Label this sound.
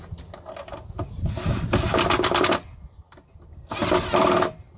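impact driver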